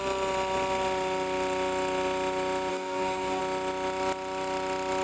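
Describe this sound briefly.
Jupiter Pneumatics twin-hammer air impact wrench running free with no load: the air motor spins up quickly to a steady high whine with a hiss of exhaust air.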